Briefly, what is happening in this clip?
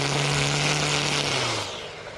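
Husqvarna 325iLK battery-powered string trimmer edging grass along a concrete walkway.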